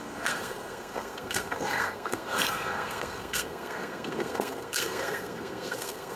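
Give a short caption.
A shovel digging into the forest floor.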